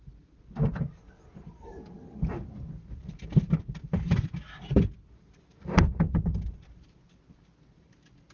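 A series of sharp clunks and knocks, about six over five seconds, the loudest about five and a half seconds in, followed by faint ticks.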